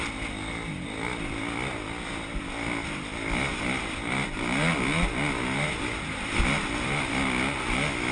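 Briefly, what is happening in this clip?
Dirt bike engine revving up and falling back over and over as it is ridden, with a steady rush of noise underneath.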